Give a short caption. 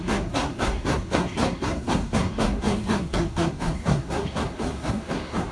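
Steam locomotive chuffing as it works along the track.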